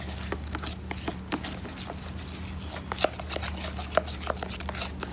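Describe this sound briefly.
A spoon stirring thick muffin batter in a plastic mixing bowl, with irregular clicks and scrapes of the spoon against the bowl over a steady low hum.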